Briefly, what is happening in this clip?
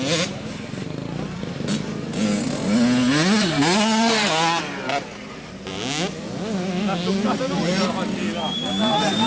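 Several 65 cc two-stroke motocross bikes racing, their engines revving up and dropping back over and over in rising and falling whines.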